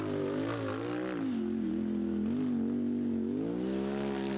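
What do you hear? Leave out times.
Hill-climb UTV buggy engine revving hard under full load on a steep dirt climb.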